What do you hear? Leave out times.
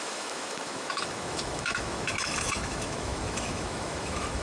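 A utensil clicking and scraping against a frying pan as eggs are stirred over a Trangia alcohol stove.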